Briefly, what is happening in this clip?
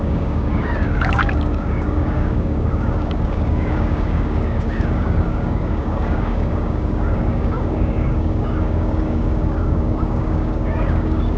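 Dark ambient sea soundscape: a steady deep rumble of water with held low drone tones beneath it and faint short chirping calls scattered throughout.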